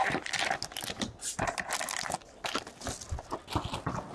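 A cardboard trading-card box and its wrapped card packs being handled: irregular rustling, crinkling and light clicks of card and wrapper, stopping shortly before the end.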